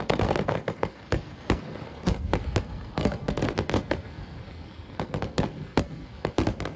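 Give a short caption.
Fireworks display: aerial shells bursting one after another, a near-continuous run of sharp bangs and crackles in dense clusters.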